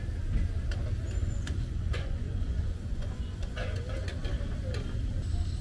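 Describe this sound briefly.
Metal spatula scraping and clacking on a large flat tawa griddle while liver fries, with sharp strikes at irregular intervals over a light sizzle. A steady low rumble of road traffic runs beneath it and is the loudest sound.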